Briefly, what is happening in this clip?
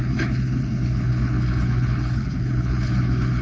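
2021 JCB 16C mini excavator's diesel engine running steadily while the hydraulic arm and bucket are worked.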